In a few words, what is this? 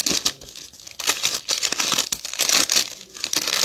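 book pages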